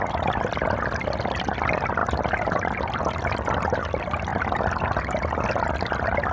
Walking Holme Stream 2
Stereo hydrophones downstream from Holme Moss summit